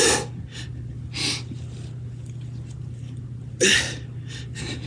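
A man breathing hard and sharply while straining through weighted push-ups, several forceful breaths with the loudest about four seconds in, over a steady low hum.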